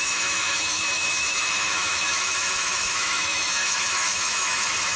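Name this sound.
angle grinder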